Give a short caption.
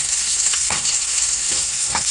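Food sizzling in hot oil.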